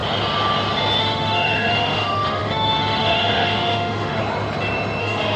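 WDP4D diesel locomotive's 16-cylinder two-stroke EMD engine running with a steady low throb as it closes in slowly for coupling. Short high-pitched squeals and whines come and go over it.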